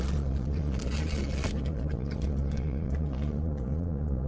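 Steady low hum of a car's interior, with small scrapes and clicks of a fork in a cardboard fries box as two people eat.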